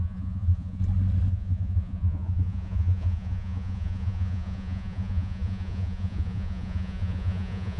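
A single-engine light plane's piston engine idling with its propeller turning, a loud, steady low drone that does not change in pitch.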